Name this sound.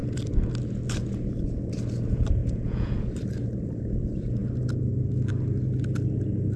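boat engine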